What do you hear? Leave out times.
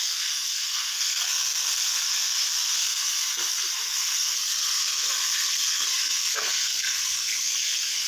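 Spice-marinated small fish sizzling in hot oil in a steel wok: a loud, steady frying hiss that starts suddenly as the first fish goes in.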